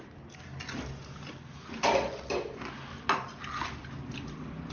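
A rice paddle scraping and knocking against a metal rice pot as rice is scooped out, with clinks of dishes: several separate scrapes and knocks, the loudest about two seconds in.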